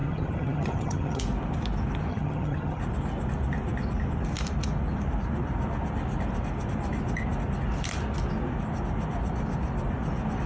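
Pencil scribbling on folded origami paper in quick short strokes, shading in tiger stripes, with a few sharper ticks.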